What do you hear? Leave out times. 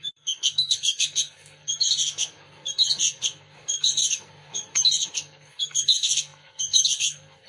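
Two fledgling sooty-headed bulbuls (kutilang) giving begging calls while being hand-fed.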